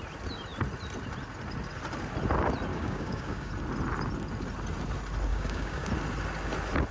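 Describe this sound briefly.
Off-road jeep driving over a rough track, with a low engine rumble and repeated knocks and clunks from the bumpy ride.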